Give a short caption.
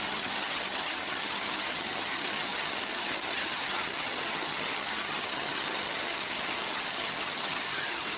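Shallow rocky mountain stream rushing steadily over small rapids, an even, unbroken sound of running water.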